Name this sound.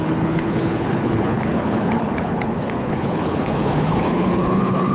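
traffic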